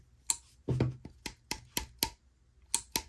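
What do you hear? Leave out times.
Milwaukee 7-in-1 wire stripping pliers being worked open and shut by hand: about a dozen sharp clicks, unevenly spaced, as the spring-loaded handles open out to their stop and are squeezed closed.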